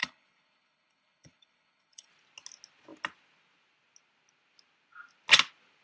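Plastic segments of a Rubik's Snake puzzle clicking as they are twisted and handled: a handful of short sharp clicks, then one much louder plastic knock near the end.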